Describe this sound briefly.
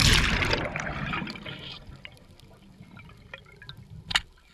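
Scuba regulator breathing heard underwater.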